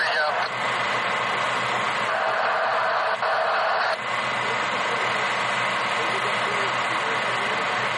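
Railroad radio scanner speaker: two short bursts of thin, garbled two-way radio voice in the first half, then a steady radio hiss with a low hum underneath.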